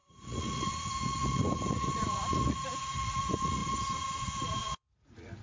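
Compressed helium hissing steadily from a gas cylinder into a high-altitude weather balloon, with a thin steady whistle over the hiss. The sound starts and stops abruptly, with a low wind rumble and a few voices underneath.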